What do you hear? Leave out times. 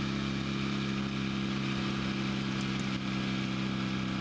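Off-road vehicle's engine pulling across sand.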